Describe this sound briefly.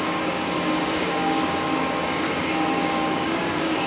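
Doosan DX225LCA crawler excavator's diesel engine running steadily under load, with several scattered knocks and scrapes, most of them in the first two thirds, as the bucket digs into rocky soil.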